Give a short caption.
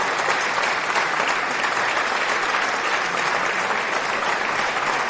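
Audience applauding, steady sustained clapping that holds at an even level throughout.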